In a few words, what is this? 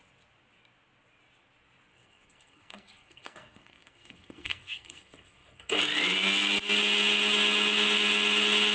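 mixer grinder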